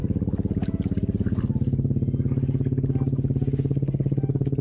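Small boat engine running steadily with an even, rapid putter, its pitch wavering slightly, as the fishing raft is moved to a new spot on the water.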